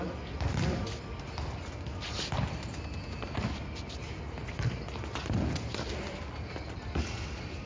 Soundscapes > Urban
Cancha baloncesto Valparaiso
Soundscape of people playing basketball in a street court.
Chile, field, game, Valparaiso